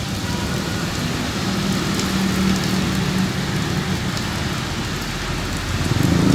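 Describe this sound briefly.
Rain falling onto standing water on a paved surface, a steady patter of drops splashing into the puddles.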